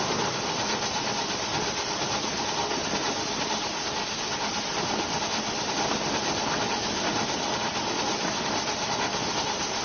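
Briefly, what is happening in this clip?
Two-foot-gauge Crown steam locomotive running, heard from the cab as a steady, loud hiss of steam.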